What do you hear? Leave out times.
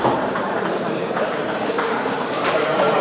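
Table tennis balls clicking on tables and bats, many short sharp knocks from rallies at several tables. Under them is a steady hum of voices.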